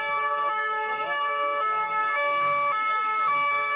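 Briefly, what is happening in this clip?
French police two-tone sirens on CRS riot-police vans sounding together, each stepping back and forth between two notes so the tones overlap.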